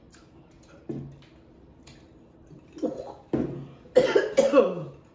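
A woman coughing and clearing her throat after downing a shot of straight liquor, with loud coughs in two bouts near the end. A sharp knock at the very start.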